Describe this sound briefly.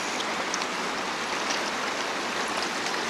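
A fast mountain river rushing over rocks and rapids: a steady, even roar of water.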